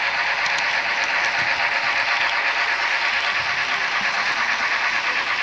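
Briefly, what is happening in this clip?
HO-scale model train running along its track, a steady rattling noise with a fast, even pulse.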